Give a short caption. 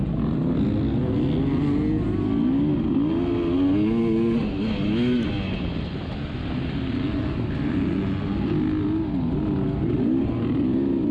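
Sherco 300 enduro motorcycle engine running hard.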